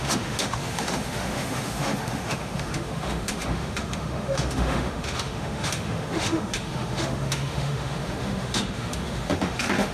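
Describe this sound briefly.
Long metal ladle and tongs clinking and scraping against a large black karahi wok as mutton karahi is stirred, in irregular sharp clinks, over steady sizzling of meat, sauce and tomatoes frying on high heat. A low steady rumble runs underneath.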